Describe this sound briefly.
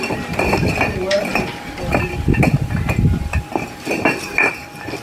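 Clay face bricks knocking and clinking against each other, irregularly and many times, as they are handed down and stacked by hand, with voices in the background.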